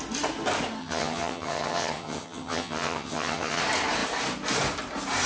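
A cardboard toy box being pulled open and handled: a run of rough scraping and rubbing of cardboard against cardboard, with the sharpest scrapes about half a second in and near the end.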